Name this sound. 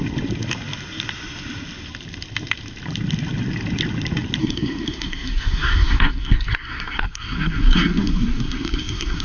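scuba bubbles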